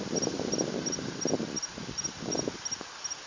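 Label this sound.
cricket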